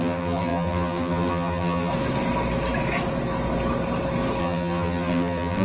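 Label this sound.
running water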